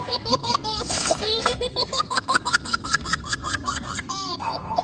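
Toddler laughing hard in a long run of quick, repeated giggles.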